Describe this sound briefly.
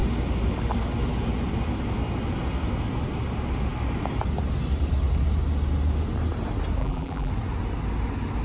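Bus engines running with passing road traffic: a steady low rumble.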